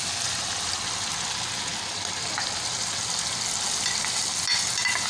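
Onion-tomato masala sizzling steadily in hot oil in a frying pan. A few sharp clicks and scrapes from a spatula and bowl against the pan come in the middle, then more closely together near the end as boiled mash (urad) daal is scraped into the pan.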